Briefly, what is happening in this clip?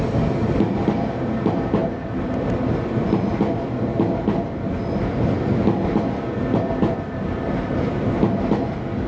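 Keisei AE-series Skyliner electric train approaching and pulling into the platform.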